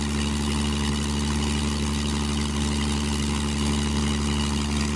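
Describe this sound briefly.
Spitfire Mk XIV's Rolls-Royce Griffon V12 aero engine running on the ground, first at a steady idle.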